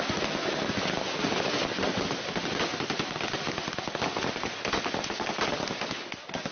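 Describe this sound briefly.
Heavy automatic gunfire: rifle and machine-gun fire with shots packed closely together and overlapping.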